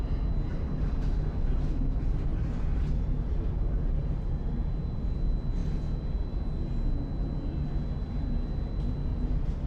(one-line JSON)
{"title": "R. da Mãe de Água, Lisboa, Portugal - backyard, night ambience", "date": "2017-10-27 00:25:00", "description": "night ambience in a backyard, two distinct electrical tones, unclear source, one high-pitched, the other alternating, both audible the whole night, keeping me awake... (Sony PCM D50, Primo EM172)", "latitude": "38.72", "longitude": "-9.15", "altitude": "51", "timezone": "Europe/Lisbon"}